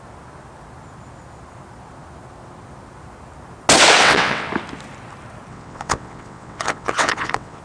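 Sako S20 bolt-action rifle in .308 firing a single shot, the report ringing and fading over about a second. About two seconds later there is a sharp click, then a quick run of metallic clicks as the bolt is cycled to eject the spent case and chamber the next round.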